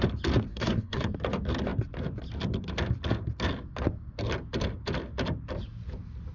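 Quick, repeated clicking and clacking as the plastic star knob of a Pro Controll EZ Mount clamp-style bow-mount bracket is turned along its threaded steel rod, tightening the clamp onto the boat's gunwale. The clicks come about four a second and thin out near the end.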